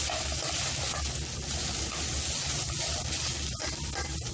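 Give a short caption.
Chopped okra sizzling as it shallow-fries in about a teaspoon of oil in a stainless steel pan, stirred with a wooden spatula that scrapes and taps against the pan now and then. A steady low hum runs underneath.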